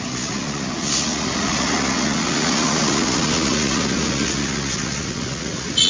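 A steady, low engine drone runs throughout, with a brief high squeak near the end.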